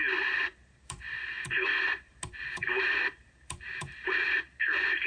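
CB radio speaker putting out bursts of static and garbled reception that start and stop several times, with sharp clicks between the bursts.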